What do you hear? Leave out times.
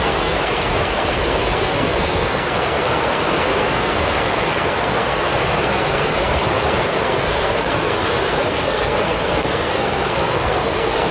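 Shallow rocky river rushing over boulders in white-water rapids: a steady, even rush of water.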